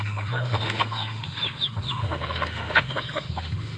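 A flock of chickens clucking and calling, many short calls overlapping throughout, with a single sharp click about three seconds in.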